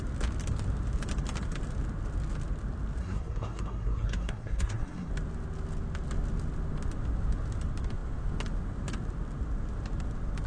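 Car driving through a storm, heard from inside the cabin: a steady low road and engine rumble, with raindrops striking the windshield and body in scattered, irregular sharp taps.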